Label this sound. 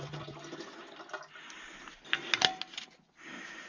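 fuel pouring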